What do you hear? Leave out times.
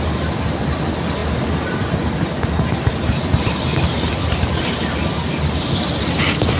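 Outdoor ambience.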